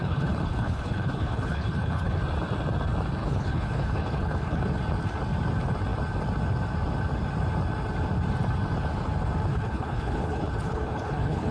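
Steady low wind rumble on the microphone mixed with tyre noise rolling over concrete pavement, from riding a bicycle along an open freeway.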